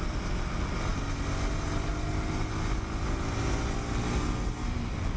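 Honda CBR150R's single-cylinder engine pulling under acceleration, its pitch climbing slowly over a few seconds, under a steady rush of wind noise.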